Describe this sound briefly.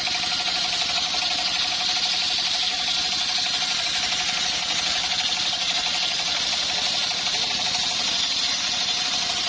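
Homemade circular-saw sawmill (gergaji serkel) ripping a log lengthwise: the big blade cutting steadily through the wood over the drive's running note.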